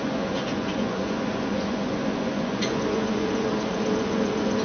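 Stepper motors of a CNC rig's X, Y and Z stages starting a coordinated G1 move about two and a half seconds in: a click, then a steady whine with a fine ticking, over a steady hum.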